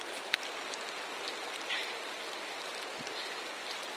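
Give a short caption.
Steady hiss of rain falling, with scattered short taps and rustles of footsteps in wet fallen leaves.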